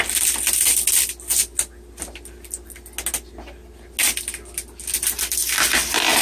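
Packing tape being cut and torn off a cardboard mailing box: scattered crackling and scraping of tape and cardboard, a sharp rip a little after three and a half seconds in, and louder tearing near the end.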